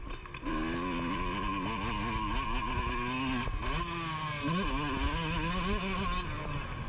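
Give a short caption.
Motocross bike engine being ridden hard, revving up and dropping off again and again as the rider accelerates and backs off through the track's corners and straights.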